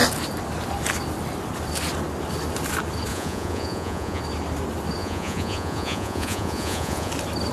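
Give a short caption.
Two Shih Tzus play-fighting.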